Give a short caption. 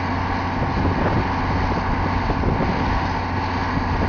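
Truck-mounted drilling rig running: a loud, steady heavy-engine drone with a constant hum.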